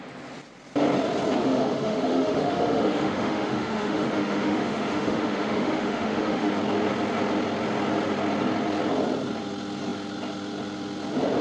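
Electric dough sheeter starting up about half a second in, its motor and steel rollers running steadily with a hum while a dough ball is rolled into a thin sheet. The sound drops a little for a couple of seconds near the end, then picks up again.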